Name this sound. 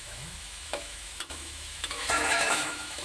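frying food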